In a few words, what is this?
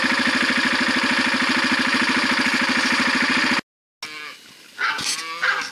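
ringtone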